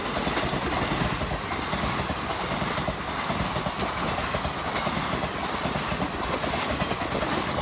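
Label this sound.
train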